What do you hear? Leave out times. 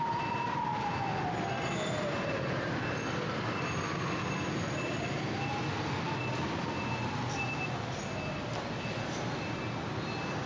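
An emergency siren wailing, its pitch rising and falling in slow sweeps several times.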